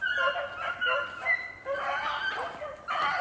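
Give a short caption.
Pack of young beagles baying on a rabbit's trail, many voices overlapping in a continuous chorus of bawls and chops with no break.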